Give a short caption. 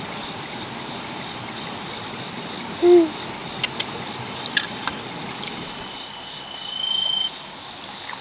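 Frogs calling at night: about ten short calls at irregular intervals.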